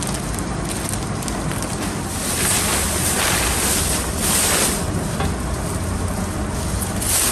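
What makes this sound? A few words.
plastic wrapping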